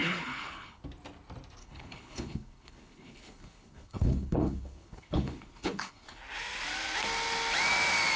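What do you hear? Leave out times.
Cordless 18 V drill-driver driving screws through an OSB panel into wooden battens, in about five short runs with the motor whine rising as each one starts.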